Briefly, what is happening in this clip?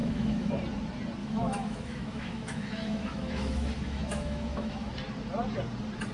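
Metal spatulas scraping and clanking on a flat-top griddle as a heap of sliced meat is turned and chopped.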